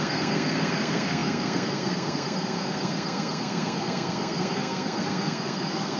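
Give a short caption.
Steady road noise inside the cabin of a moving vehicle: a constant low rumble from tyres and engine as it drives along.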